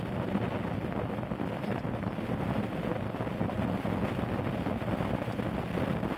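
Wind rushing over and buffeting the microphone: a steady noise with a fluctuating low rumble.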